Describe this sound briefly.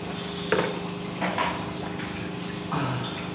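Steady machine hum with a constant low tone, with a few brief louder noises over it.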